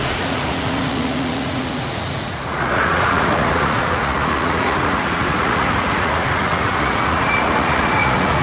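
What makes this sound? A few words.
jet airliner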